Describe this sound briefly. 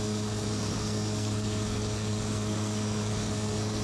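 Light aircraft engine and propeller running at steady high power from aboard during the takeoff roll and climb, with wind rushing past.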